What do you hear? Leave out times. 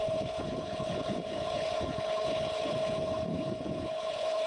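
Blower on a wood gas truck's drum-built gasifier running with a steady whine, drawing gas through the system during start-up, with irregular low rumbling underneath.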